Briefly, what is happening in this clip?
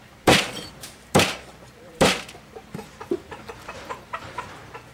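Meat cleaver chopping raw chicken on a thick round wooden chopping board.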